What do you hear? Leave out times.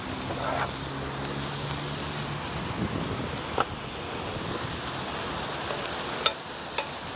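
Pork tenderloin and asparagus sizzling steadily in a hot cast iron grill pan, the pork fat frying out.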